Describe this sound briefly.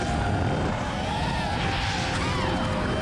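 FPV racing drone's motors whining, their pitch rising and falling with the throttle, over a rally car's engine running at speed.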